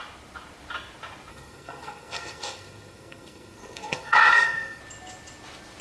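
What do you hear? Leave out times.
Scattered light metallic clicks and taps of hand work on an engine hanging from a shop hoist.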